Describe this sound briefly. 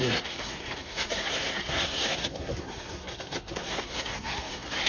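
Black plastic parcel wrapping crinkling and tearing as it is slit with a box cutter and pulled off a cardboard box, a steady run of rustles and crackles.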